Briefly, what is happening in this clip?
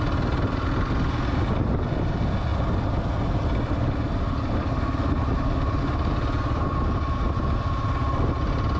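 Kawasaki KLR 650's single-cylinder four-stroke engine running under way on a dirt road, heard from a camera on the bike with wind and road noise.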